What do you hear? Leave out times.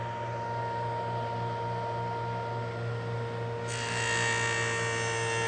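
Grizzly jointer starting up and running with a steady hum, its cutterhead planing a hard maple board in three passes. The first, longest pass is the face of the board and the later two are its edge against the fence, each a rough cutting noise over the motor.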